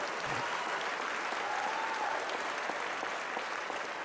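Audience applauding: a steady mass of hand-clapping that eases slightly near the end.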